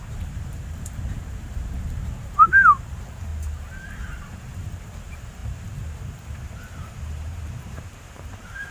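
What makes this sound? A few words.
bulbul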